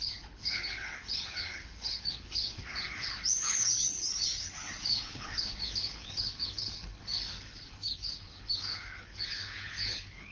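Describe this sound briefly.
Many birds calling at once: a dense run of quick high chirps and warbles, mixed with harsh crow-like cawing calls.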